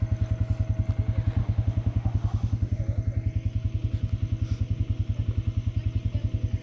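ATV engine idling steadily, a fast, even low putter of about ten beats a second.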